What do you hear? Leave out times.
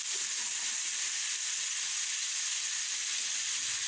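Diced chicken in a yogurt-and-spice masala sizzling steadily in a non-stick frying pan, stirred with a wooden spatula, with a few spatula strokes against the pan.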